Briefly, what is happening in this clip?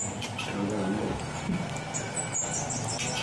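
Small birds chirping.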